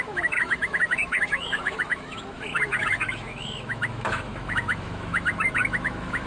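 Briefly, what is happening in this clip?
Red-vented bulbuls calling in bursts of fast chattering notes.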